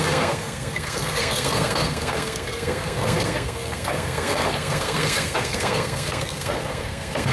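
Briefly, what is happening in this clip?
Demolition excavator's diesel engine running steadily with a wavering whine, under irregular knocks and clatter of rubble and metal.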